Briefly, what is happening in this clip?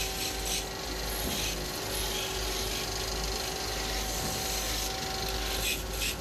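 Wood lathe turning a wooden blank while a hand-held chisel cuts into it: a continuous rasping scrape of steel on the spinning wood.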